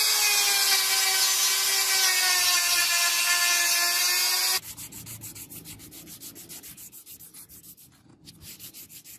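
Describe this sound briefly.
Handheld rotary tool with a sanding drum whining steadily as it sands a wooden knife handle.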